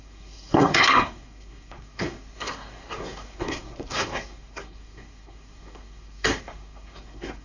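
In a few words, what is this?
hammer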